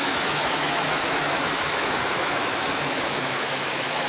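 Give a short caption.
Waterfall splashing down rocks into a shallow rocky stream, a steady rushing of water with no break.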